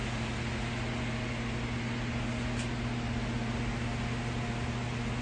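Electric fans running steadily: a constant rush of moving air with a low, even motor hum.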